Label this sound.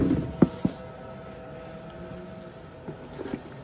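water filling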